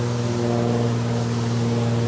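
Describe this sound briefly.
Honey bees humming at the hive entrance: a steady, low drone of many wingbeats, with fainter higher tones that come and go from bees close by.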